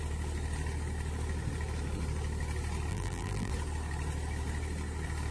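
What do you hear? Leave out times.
Small tractor's engine running steadily under load as it pulls a single-furrow plough through unbroken meadow sod.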